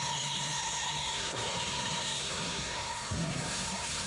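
Pit garage background noise: a steady mechanical drone with a thin, constant high whine. One sharp click comes about one and a half seconds in.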